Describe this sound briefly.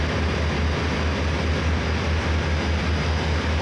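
Passenger ferry's engine running steadily, a heavy low drone, with the rush of the churning wake behind it.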